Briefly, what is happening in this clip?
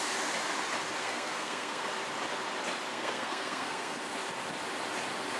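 TGV Duplex double-deck high-speed train rolling slowly through the depot, giving a steady rumble of wheels and running gear with a constant hum.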